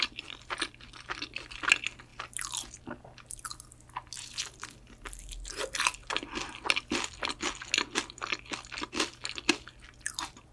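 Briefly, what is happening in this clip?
Close-miked eating of crispy fried boneless chicken: crunchy bites and chewing.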